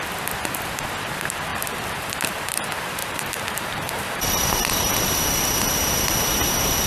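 Campfire of burning wood crackling faintly, with sparse, irregular snaps and pops, the sharpest just after the midpoint.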